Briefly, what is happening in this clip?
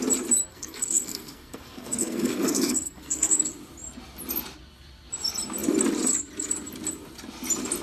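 Wooden-bodied Bissell manual carpet sweeper pushed back and forth over carpet.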